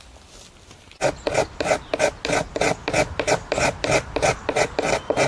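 Bushcraft knife blade shaving thin curls off a wooden stick, as in carving a feather stick. A quick, even run of short scraping strokes, about four a second, starts about a second in.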